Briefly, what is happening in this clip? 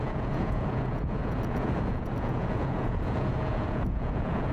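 Jet airliner engines running loud and steady from a heavy aircraft, most likely a Boeing 777.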